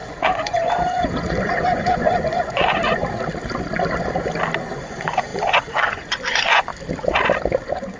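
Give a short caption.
Underwater sound of a scuba dive: gurgling bursts of exhaled regulator bubbles.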